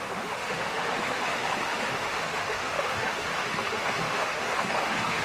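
Small sea waves washing up and lapping over sand: a steady, even hiss of surf.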